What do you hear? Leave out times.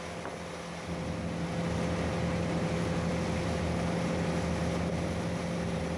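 Towing boat's engine running steadily, a constant drone with the rushing churn of the wake and wind on the microphone.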